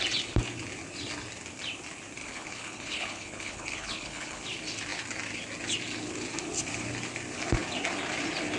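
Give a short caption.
Small birds chirping faintly and repeatedly over a soft steady hiss.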